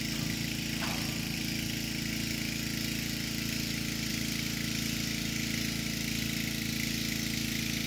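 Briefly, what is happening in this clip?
Steady engine-like motor hum, an unchanging drone with a high hiss over it.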